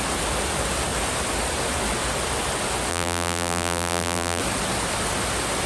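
Shallow stream rushing steadily over rocks and small cascades, an even wash of running water.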